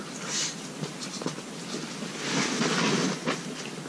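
Handling noise: soft rustling with a few sharp clicks, one about one and a half seconds in and another near three and a half seconds.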